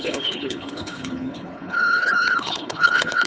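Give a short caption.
Indian ringneck parakeet.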